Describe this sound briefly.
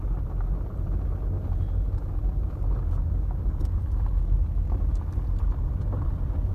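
Car driving on a gravel road, heard from inside the cabin.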